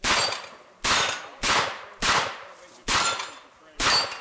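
A revolver firing six shots in quick succession, the shots roughly two-thirds of a second to a second apart. Each shot is a sharp, loud report that trails off before the next.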